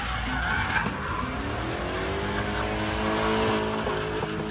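V8-swapped BMW E30 drifting in donuts, its rear tyres skidding. The engine revs climb from about one and a half seconds in, hold high, then break off near the end.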